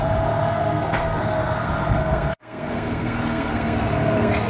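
Small boat's outboard motor running steadily. The sound drops out abruptly for a moment about halfway through, then a similar steady hum carries on.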